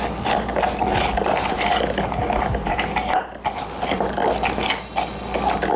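Metal muddler mashing strawberries, basil, sugar and lemon juice in a tall glass: rapid repeated clinks and grinding of the muddler against the glass bottom, with a short break about three and a half seconds in.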